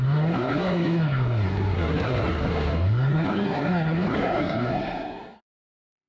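Engine of a hydraulic rock-crawler buggy running under load on a rocky trail, its revs rising and falling repeatedly, then fading out about five and a half seconds in.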